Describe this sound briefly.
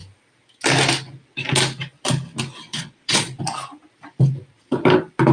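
Hands rummaging through loose plastic LEGO pieces on a wooden tabletop.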